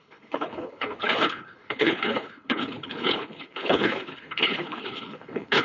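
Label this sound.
shovel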